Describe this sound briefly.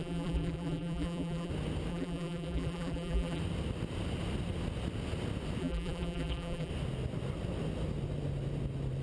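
Car engine accelerating hard from a standing start.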